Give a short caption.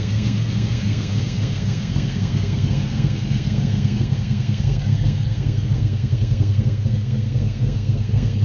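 Modified Chevrolet Chevy engine idling through its exhaust, a steady low rumble.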